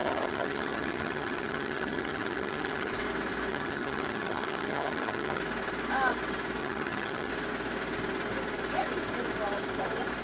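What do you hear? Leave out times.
Film projector running, its mechanism making a steady, even clatter while old home-movie film is projected.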